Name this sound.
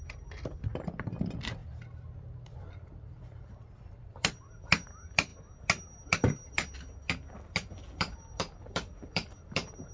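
hammer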